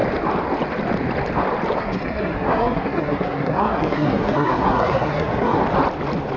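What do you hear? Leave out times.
River water sloshing and rushing at a camera held at the surface on a whitewater-swimming board.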